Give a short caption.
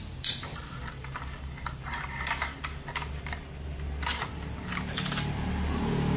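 Plastic LEGO bricks clicking and clattering as they are handled: a string of irregular sharp clicks.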